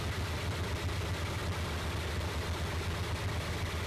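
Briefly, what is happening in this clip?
Bristol Hercules 14-cylinder sleeve-valve radial aircraft engine running steadily with its propeller turning.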